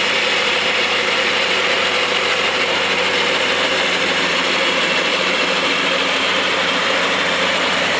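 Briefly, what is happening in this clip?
Kubota B3030 compact tractor's three-cylinder diesel running steadily, with a whirring, gear-like mechanical sound and a steady hum.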